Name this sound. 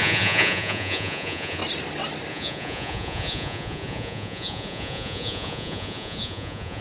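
ratchet wrench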